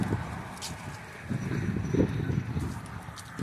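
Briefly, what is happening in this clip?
Wind buffeting a phone microphone in irregular gusts, with scattered footsteps on concrete steps.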